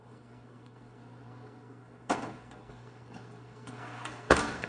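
Sharp metal clunks and knocks from an oven door and a heavy stew pot being handled: one about two seconds in, then a cluster near the end, the loudest a heavy thud. A steady low hum runs underneath.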